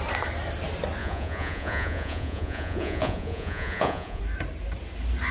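Crows cawing again and again, with two sharp knife chops on a wooden cutting block a little past the middle as tuna is cut up.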